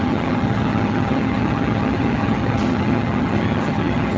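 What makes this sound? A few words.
vertical lathe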